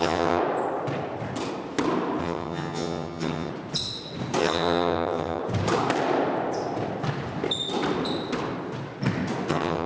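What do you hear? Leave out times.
Squash rally.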